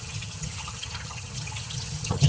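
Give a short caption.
Water tap running into a sink while hands are washed.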